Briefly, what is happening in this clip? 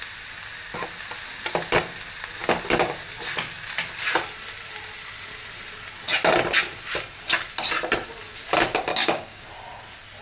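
A metal spoon scraping and knocking against a metal kadai in irregular strokes as an ivy gourd stir-fry is stirred, over a faint steady sizzle.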